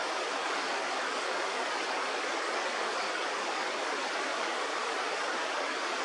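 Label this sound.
river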